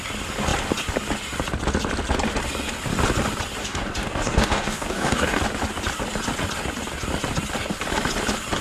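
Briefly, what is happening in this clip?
Mountain bike riding down a rough, rocky trail: tyres rumbling and the bike clattering over rocks and roots.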